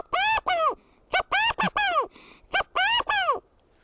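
Handmade stick-style quail call with a rubber-band reed, blown with the hands cupped around it to imitate a Gambel's quail's "chakigago" call. Three calls of three or four clear notes each, every note rising and then falling in pitch.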